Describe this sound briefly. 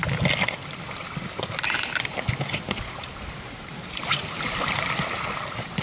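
Sea water lapping and splashing against shoreline rocks.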